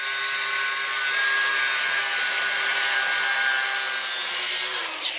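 A high-speed power grinding tool cuts metal from a car's steering knuckle, notching it to clear a big-brake kit, with a steady whine over a hissing grind. About five seconds in it is let off and winds down, its pitch falling.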